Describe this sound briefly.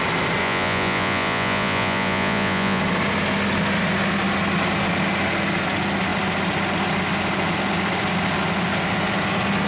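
Cummins 6CTA8.3 six-cylinder turbocharged diesel engine of a 150 kW generator set running at a steady speed, a constant even drone.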